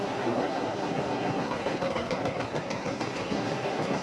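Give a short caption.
A Metra diesel locomotive and its bilevel commuter cars passing at speed.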